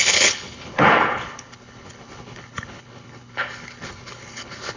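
A short burst of aerosol brake-cleaner spray, then a single sharp clack about a second in as parts of the differential clutch pack are handled, followed by a few lighter knocks.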